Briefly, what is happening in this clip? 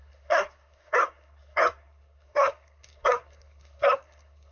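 A dog barking.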